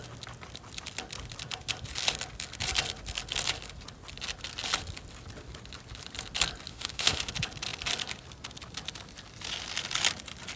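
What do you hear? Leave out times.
A rabbit biting off, tearing and chewing broccoli leaves: rapid runs of crisp crunches and leaf tearing, coming in bursts with short pauses between.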